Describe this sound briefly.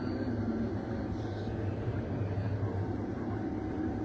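Combine harvester running steadily while cutting soybeans, heard from inside the cab: a constant machine drone with a low hum underneath.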